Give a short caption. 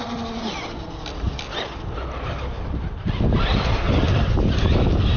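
Traxxas X-Maxx electric RC monster truck driving on concrete: its brushless motor whines, rising and falling in pitch with the throttle, over tyre rumble.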